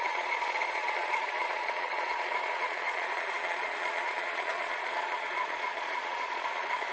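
A stand mixer's electric motor running steadily with a dough hook kneading beignet dough, giving a quiet, even whine.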